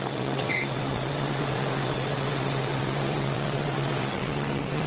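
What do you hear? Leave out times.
Car driving along beach sand, heard from inside the cabin: a steady engine hum over tyre and wind noise.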